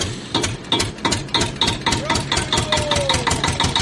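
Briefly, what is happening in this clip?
Tractor diesel engine starting.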